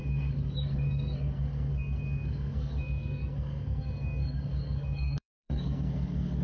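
Heavy mining machinery's diesel engine running steadily with a low hum, while a backup alarm beeps about once a second. The sound drops out for an instant about five seconds in, after which the engine continues without the beeps.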